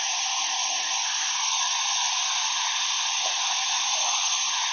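Compressed air hissing steadily as it is fed in through the spark plug hole of a Husqvarna 130BT two-stroke engine and blows out the exhaust port, keeping loosened carbon from falling into the cylinder while the port is scraped clean.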